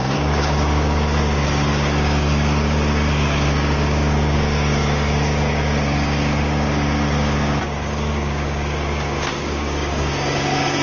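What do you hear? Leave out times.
Kubota B2601 compact tractor's three-cylinder diesel engine running steadily while the front loader digs with a stump bucket.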